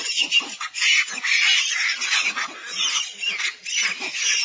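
Macaques screaming: high-pitched, overlapping squeals in rapid succession.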